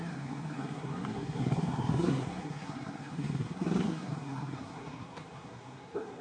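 A motor engine running with a steady low hum, swelling louder twice, about one and a half and four seconds in, as if revved or passing close. A short high tone sounds near the end.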